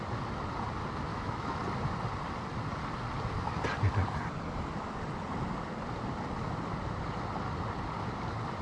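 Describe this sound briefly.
Mountain stream water rushing steadily over rocks.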